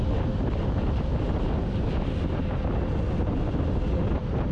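Wind buffeting the microphone on a moving Honda CG 125 motorcycle, with the bike's single-cylinder engine running steadily underneath.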